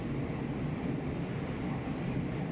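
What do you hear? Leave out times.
Metro train pulling out of an underground station: a steady hum while it stands.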